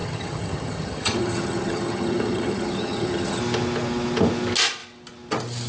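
Homemade spot welder built from a microwave-oven transformer, welding thin wire. A click about a second in sets the transformer buzzing steadily for about three and a half seconds, ending in a sharp snap; a shorter buzz follows near the end as the joint smokes.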